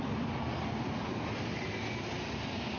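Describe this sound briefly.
Steady rumble of city street traffic, with buses and cars going by and no single event standing out.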